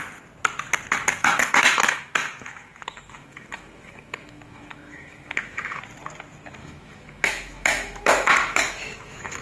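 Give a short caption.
Glitter slime squeezed and kneaded by hand, giving wet clicking and popping.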